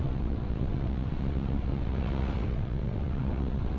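Loud, steady rush of wind through the open jump door of a small plane in flight, buffeting the microphone in the cabin, mixed with the aircraft's engine.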